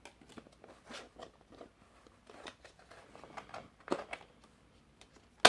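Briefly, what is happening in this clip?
Clear plastic multi-disc Blu-ray case being handled: light plastic rattles and taps.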